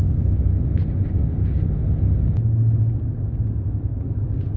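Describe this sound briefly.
Car driving at highway speed, heard from inside the cabin: a steady low rumble of engine and tyre noise, with an engine hum that shifts in pitch a few times.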